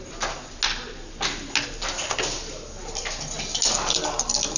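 Plastic backgammon checkers clicking as they are set down on the board: two sharp clicks about a second apart, then a quicker run of clicks near the end.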